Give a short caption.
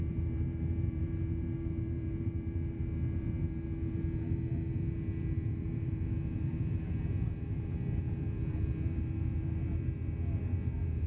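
Boeing 737-700's CFM56-7B turbofan engines at climb power during the initial climb, heard inside the cabin: a loud, steady drone with a deep rumble, a strong constant hum and fainter steady higher whining tones.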